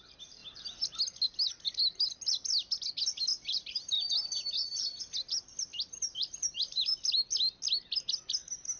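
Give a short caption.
Indigo bunting singing.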